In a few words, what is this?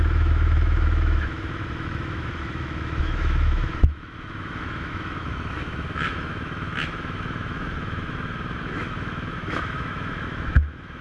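motocross bike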